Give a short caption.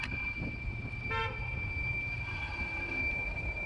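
Wind and street-traffic rumble on a moving bicycle.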